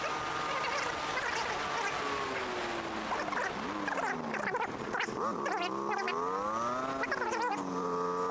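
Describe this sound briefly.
Motorcycle engine heard from the rider's seat.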